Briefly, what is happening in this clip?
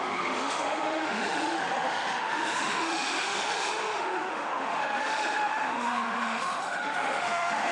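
Two drift cars sliding in tandem, one a Nissan S13 powered by a 7.0-litre LS7 V8, engines revving up and down at high rpm with tyres squealing and skidding.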